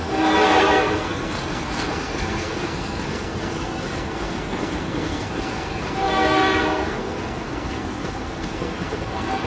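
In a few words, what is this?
freight train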